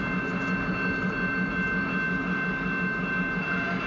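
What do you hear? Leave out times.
Diesel freight train running past.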